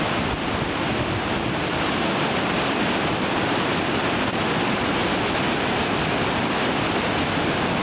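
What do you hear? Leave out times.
Whitewater rapids rushing over and between boulders in a steady, loud, unbroken wash of water noise.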